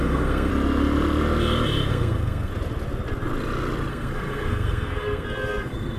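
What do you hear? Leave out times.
Bajaj Pulsar 135LS single-cylinder motorcycle engine running under way in town traffic, its speed rising and falling. Short horn toots sound several times from the surrounding traffic.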